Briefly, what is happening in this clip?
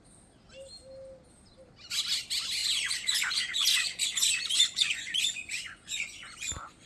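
Common mynas giving dense, rapid chattering calls in two loud bursts.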